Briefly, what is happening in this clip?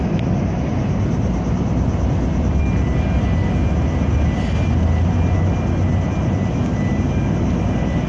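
Steady low rumble of a boat's engine, with wind on the microphone.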